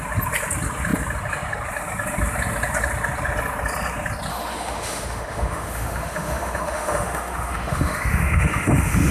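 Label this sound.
truck engine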